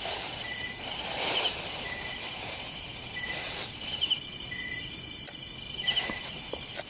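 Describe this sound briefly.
Night insect chorus: a steady high trill with short chirps repeating underneath. A few soft clicks and taps from eating are mixed in.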